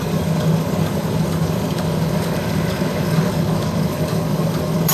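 Riced zucchini and heavy cream simmering faintly in a skillet over a steady low hum, with a light click near the end.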